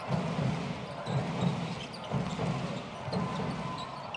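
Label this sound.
basketball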